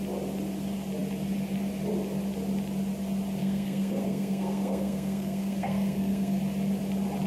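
A steady low electrical hum with background hiss.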